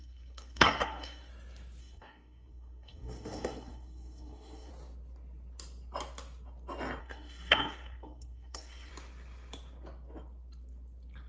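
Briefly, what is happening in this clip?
Wooden chopsticks knocking and clinking against a stainless steel pot as noodles are stirred and lifted, with scattered clatter of dishes being handled.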